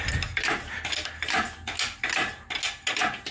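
Metal hardware of an engine lifting rig clinking and clanking, a quick irregular run of sharp knocks, about three or four a second, with a few heavier dull thuds among them.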